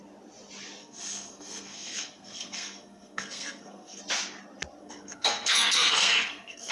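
Close rustling and scuffing from a hand handling the recording phone right at its microphone, with two sharp clicks in the middle and the loudest scraping burst about five and a half seconds in, over a faint steady hum.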